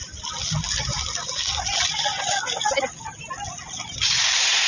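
Light clinks and scraping of ingredients being added to a metal mess tin on a portable gas stove, then about four seconds in a sudden loud, steady sizzle as a tin of sardines in sauce is tipped into the hot oil.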